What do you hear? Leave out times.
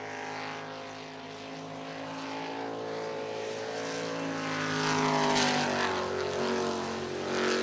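Jet sprint boat engine running hard, its pitch climbing and dropping again and again as it revs up and backs off.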